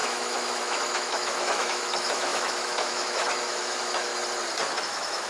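Truck-mounted ladder lift running as its platform travels down the ladder: a steady mechanical hum with irregular clicking and rattling. The hum cuts off near the end.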